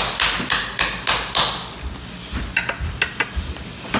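A quick, even series of sharp taps, about three a second, with six in the first second and a half. A few fainter clicks follow a little past halfway.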